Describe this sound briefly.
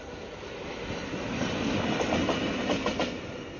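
Indian Railways WDM-3A diesel locomotive running light past the trackside.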